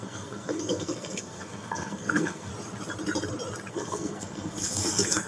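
A spatula stirring a thin curry in a metal pan: soft, irregular sloshing and scrapes against the pan, with two brief hissier scrapes near the end.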